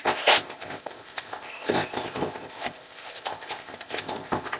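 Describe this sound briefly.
A cardboard box being opened and a Telesteps telescopic aluminium ladder pulled out of it: irregular knocks and clacks with scraping and rustling of cardboard.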